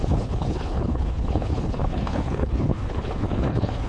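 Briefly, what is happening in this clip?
Wind rushing over the bike-mounted camera microphone, mixed with the tyres of an e-mountain bike rolling at speed over dry leaves and dirt trail; a steady loud rush throughout.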